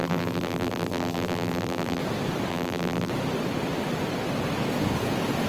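Distant ocean surf breaking on a reef, heard as a steady, even roar, with breeze on the microphone.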